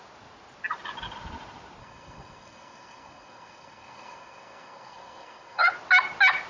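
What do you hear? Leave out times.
Wild turkey yelping.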